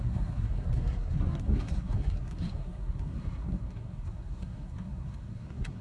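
Car interior noise while driving: a steady low rumble of engine and tyres on the road, easing off a little toward the end.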